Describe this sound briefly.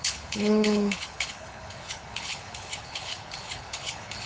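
Goats chewing dry hay.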